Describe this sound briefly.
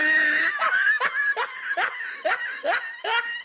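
Loud laughter in quick, repeated ha-ha bursts, in three stretches, each cut off abruptly by a short dead-silent break.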